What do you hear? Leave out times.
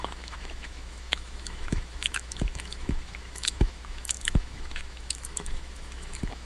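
A dog licking and smacking whipped topping off a person's finger.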